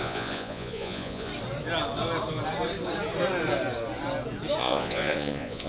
Bonghwang-dong, Gimhae-si - At the restaurant
At the restaurant, Many Asia artists are drink and chat
17 December 2014, 21:50